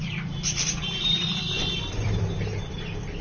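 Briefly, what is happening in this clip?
Budgerigars chattering and chirping, with several loud, sharp squawks scattered through.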